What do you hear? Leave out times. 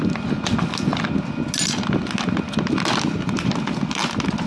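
Clear plastic bag crinkling and rustling as hands pull it open and reach inside, with a run of irregular crackles.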